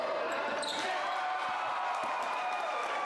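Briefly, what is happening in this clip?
Basketball game in a gym: many overlapping crowd and bench voices calling out over a dribbled basketball bouncing on the hardwood floor, in a reverberant hall.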